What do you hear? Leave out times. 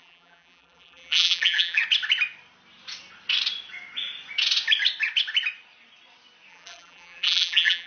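Caged stripe-throated bulbul singing.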